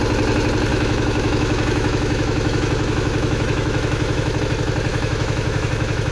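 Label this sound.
power tiller engine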